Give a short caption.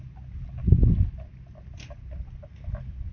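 Water buffalo grazing close by, heard as irregular low sounds of cropping grass and chewing.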